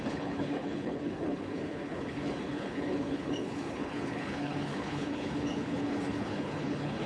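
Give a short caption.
Freight cars of a CN freight train rolling past on the near track: a loud, steady rumble of steel wheels on rail.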